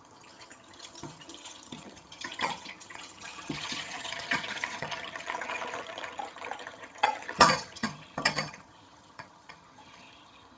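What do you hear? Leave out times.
Cooked linguine and its hot water poured from a saucepan into an enamel colander, the water splashing and gushing through into the pot below.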